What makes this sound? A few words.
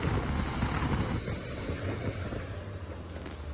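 snowmobile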